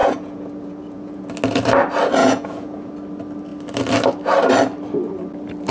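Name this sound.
knife chopping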